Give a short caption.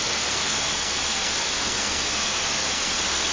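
Steady loud hiss of a light aircraft's cabin noise fed through the intercom in flight, with a faint steady high whine under it. One intercom input is set too high, which the pilot says makes it sound like a jet engine.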